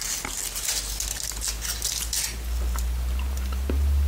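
Foil candy wrapper crinkling and crackling in the fingers as a small chocolate is unwrapped, most of it in the first two and a half seconds, followed by a low rumble.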